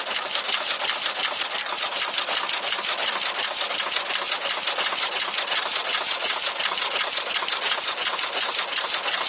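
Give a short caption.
PCB auto-insertion machine running, its insertion head clattering in a rapid, even rhythm as it puts through-hole components into the board.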